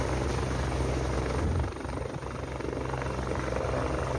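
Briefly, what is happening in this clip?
Large helicopter hovering low and setting down on a helipad, its rotor and turbine engines running with a steady loud drone and low pulsing hum.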